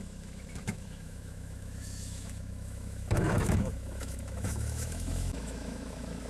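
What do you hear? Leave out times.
Another light propeller aircraft's piston engine running on the apron, growing gradually louder.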